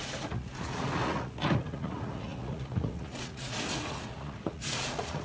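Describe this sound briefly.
Wet, soapy sponges being pressed and squeezed by hand in a sink of water, making squelching, crackling squishes as water and foam are forced through the pores.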